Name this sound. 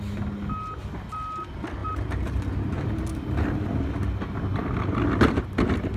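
garbage truck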